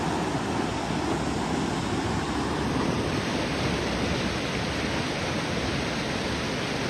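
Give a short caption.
Big Spring's outflow rushing as turbulent white water over rocks, a steady loud roar of water.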